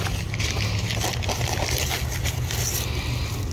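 Thin clear plastic bag crinkling softly as a hand rummages inside it and draws out a dahlia tuber packed in peat.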